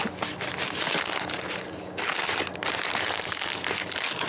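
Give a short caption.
A white postal mailer envelope being torn open and crumpled by hand: irregular crinkling and crackling in quick bursts.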